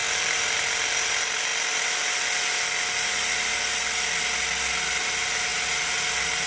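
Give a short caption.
Corded electric drill boring into a concrete wall in two runs.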